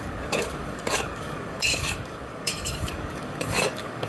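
Short scrapes and clinks on a stainless steel plate as vermicelli is gathered up to eat, about six in all, the sharpest a clink near the middle.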